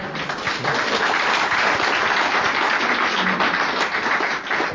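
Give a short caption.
Audience applauding.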